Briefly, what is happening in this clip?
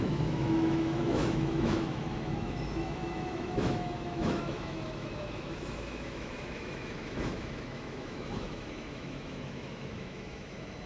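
Hong Kong double-decker electric tram slowing to a stop.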